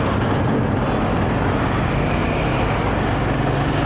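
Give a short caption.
Wind rushing over the microphone of a moving motorcycle, with the Royal Enfield Himalayan 450's single-cylinder engine running underneath as the bike picks up speed.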